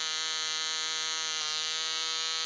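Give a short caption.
Russian MK-17 model diesel (compression-ignition) engine running a propeller at a steady high speed, a loud, even buzz.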